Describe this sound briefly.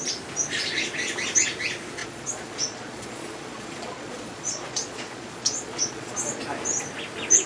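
Several small songbirds chirping and calling: many short, high chirps throughout.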